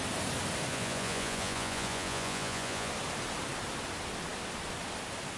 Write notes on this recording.
Fluss angeschwollen wegen starkem Regen in Selva